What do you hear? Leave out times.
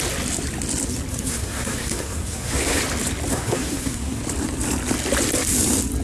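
Small waves of a calm sea lapping and trickling against rocks and pebbles at the water's edge, with a few sharp clicks.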